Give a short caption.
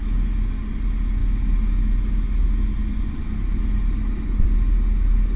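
Airbus H125 (AS350) single-turbine helicopter in flight, heard from inside the cockpit: a steady low rumble from the rotor and turbine with a constant hum.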